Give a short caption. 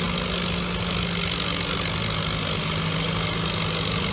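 Engines of two vintage Allis-Chalmers tractors hitched in tandem, running steadily at idle while hooked to the pulling sled before the pull.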